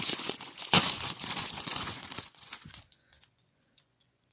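Clear plastic bag crinkling as it is handled, loudest about a second in and dying away after about three seconds, followed by a few faint ticks.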